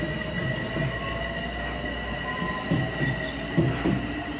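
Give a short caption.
Metro-North M7 electric multiple-unit train pulling away. It has a high steady whine from its traction drive and a lower tone that slowly rises as it gains speed.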